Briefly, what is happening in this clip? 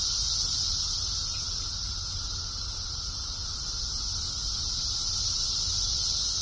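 Dense chorus of periodical cicadas.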